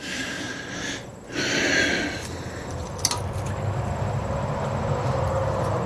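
Two heavy breaths out through the nose, each about a second long. Then a single light click about three seconds in, over a steady low hum.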